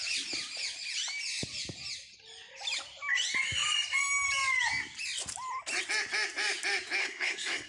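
Farmyard fowl calling: a dense chatter of small chirps at first, a few longer gliding calls around the middle, then a steady series of rapid calls, about five a second, for several seconds until near the end.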